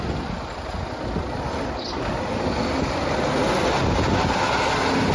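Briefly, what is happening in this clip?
Diesel engine of a fire department ladder truck pulling away and driving past.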